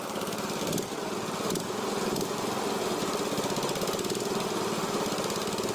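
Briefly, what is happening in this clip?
Briggs & Stratton Intek 15.5 HP OHV single-cylinder lawn tractor engine running steadily.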